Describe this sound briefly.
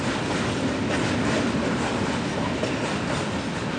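Freight train of tank wagons rolling past behind electric locomotives: a steady rumble with wheels clicking over rail joints, the clicks coming in clusters as groups of axles pass.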